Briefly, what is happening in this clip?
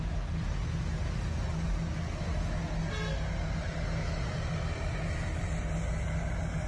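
Diesel pickup trucks rumbling past at low speed close by.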